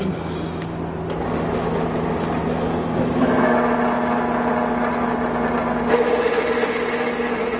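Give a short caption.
Klutch 4x6 horizontal metal-cutting bandsaw running, its blade cutting through a vise-clamped stack of steel plate scales. The steady whine of the cut.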